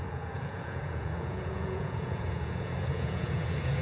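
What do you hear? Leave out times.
JUN BRZ's 2.4-litre V8 engine running at low revs as the car rolls toward and past, a steady deep rumble that grows louder as it comes close.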